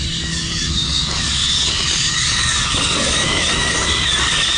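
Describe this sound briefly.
Small electric RC crawler, an FMS FCX24 Lemur, driving over rock: its motor and gears give a steady whine that wavers in pitch with the throttle.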